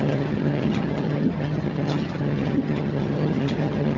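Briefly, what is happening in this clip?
ALCO diesel locomotive running at speed, heard from inside the cab: a steady, loud engine and running rumble with scattered sharp clicks of the wheels over the rail joints.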